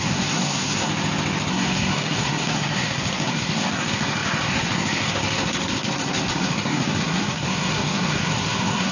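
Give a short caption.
Vertical band sawmill running steadily, its motor humming low under the hiss of the blade as a short log is pushed through it, with small changes in the sound as the cut goes on.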